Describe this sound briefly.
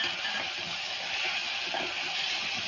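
Soaked field beans and onions sizzling in hot oil in an aluminium pressure cooker as a spoon stirs them, with a few sharp clinks of the spoon against the pot.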